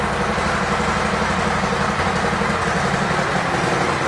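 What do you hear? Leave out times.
A 2020 Harley-Davidson Heritage Classic 114's Milwaukee-Eight 114 V-twin, fitted with Cobra exhaust pipes, is started after a brief faint hum.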